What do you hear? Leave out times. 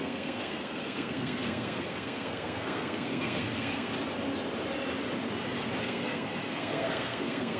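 Freight train rolling steadily past, its cars' wheels clacking over the rail joints.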